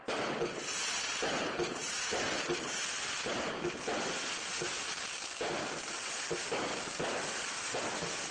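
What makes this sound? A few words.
firework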